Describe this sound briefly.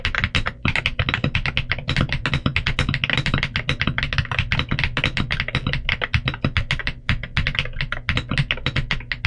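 Fast, continuous typing on a Redragon Ucal Max K673 mechanical keyboard fitted with Redragon Mint Mambo linear switches and PBT MOA-profile keycaps: a dense run of rapid keystrokes, with one brief pause late on.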